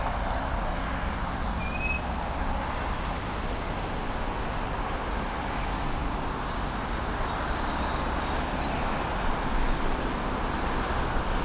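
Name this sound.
jet engine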